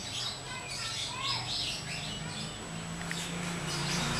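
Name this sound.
bird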